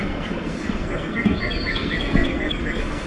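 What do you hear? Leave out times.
Songbirds singing.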